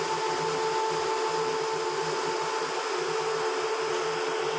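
Steady mechanical drone: an even rushing noise with a constant hum, with an uneven low rumble beneath it.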